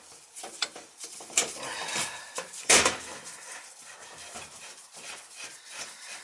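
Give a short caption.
Threaded metal pipe fittings and nipples being handled.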